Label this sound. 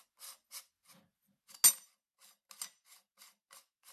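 lens adapter ring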